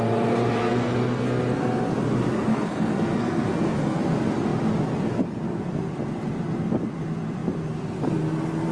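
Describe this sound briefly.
Ferrari engine accelerating hard several times, its pitch climbing through each gear and dropping at the upshifts, under loud wind and road noise.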